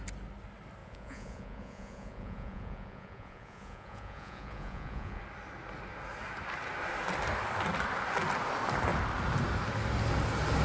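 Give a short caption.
Diesel semi-trucks descending a mountain grade on the engine brake: a low, steady rumble that swells as a tractor-trailer passes close by.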